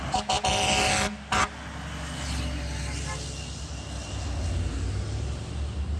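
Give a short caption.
Heavy emergency vehicles' engines running with a steady low rumble.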